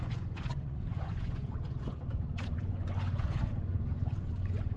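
Small engine aboard an outrigger fishing boat droning steadily, with a few sharp clicks and knocks over it.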